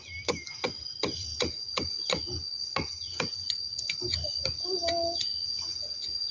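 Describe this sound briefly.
Knife blade chopping into a durian tree's trunk, cutting out the rotting bark of a stem-canker wound.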